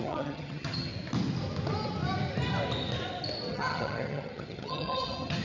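Basketball bouncing on a hardwood gym floor, a few sharp thuds, under voices of players and spectators echoing in a large gym.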